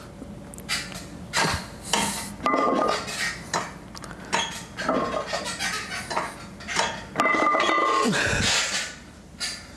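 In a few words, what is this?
breathing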